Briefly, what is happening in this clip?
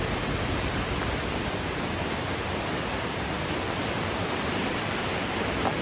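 River in flood, swollen over its banks, its fast water rushing in a steady, loud noise.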